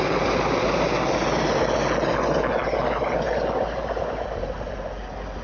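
Westland Sea King rescue helicopter passing low overhead, its rotor beating rapidly over the turbine noise, growing fainter as it moves away near the end.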